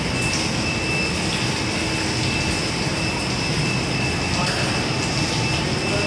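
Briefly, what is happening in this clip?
Steady machinery noise of a poultry processing line: a continuous drone with a constant high whine, while water froths and churns in a stainless steel tank.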